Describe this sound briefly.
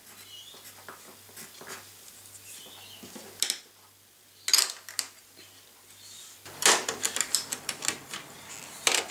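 Small plastic tiles and a plastic Mini LÜK case clicking and clattering as they are handled on a wooden table.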